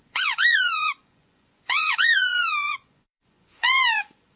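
Three high-pitched squeaks or whines, each rising then falling in pitch and lasting under a second, repeated about every one and a half seconds, with a fourth starting near the end and held longer.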